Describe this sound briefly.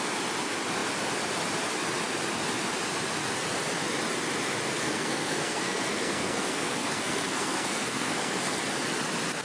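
Wide creek waterfall pouring over a rock ledge into churning whitewater: a steady rushing of falling water.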